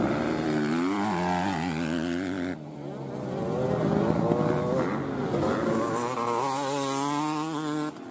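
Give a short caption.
Motocross dirt bike engines revving hard, pitch rising and falling again and again as the riders work the throttle and gears through the track. Two or more bikes are heard together at times.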